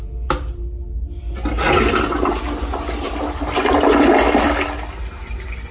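Kohler Cimarron toilet with a Revolution 360 swirl bowl flushing: a click about half a second in, then a rush of swirling water from about one and a half seconds in, loudest around four seconds, easing off after about five seconds.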